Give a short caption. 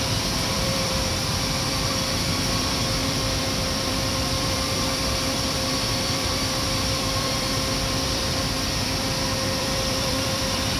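Steady machinery hum and rushing air noise of a factory floor.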